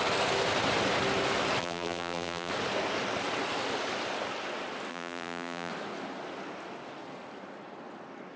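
Steady rushing water noise, fading out gradually over the whole stretch.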